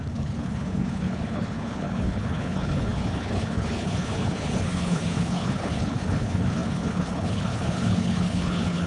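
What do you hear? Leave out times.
Terex RH170 front shovel excavator running steadily under load through its dig-and-dump cycle: a deep, continuous engine hum that rises and falls slightly in pitch.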